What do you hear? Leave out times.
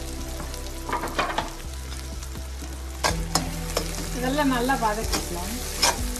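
Sliced red onion, ginger and garlic sizzling in hot oil in a wok, the onion just tipped in. A slotted metal spatula stirs them, scraping and clacking against the pan several times.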